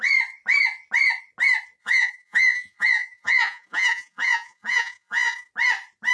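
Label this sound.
goose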